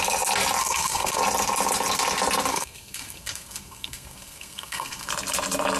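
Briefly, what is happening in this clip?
Water being poured into a cup in two long pours.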